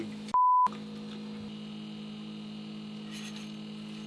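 A short, single-pitch censor bleep about half a second in, lasting about a third of a second and replacing a spoken word. Around it there is a steady low hum.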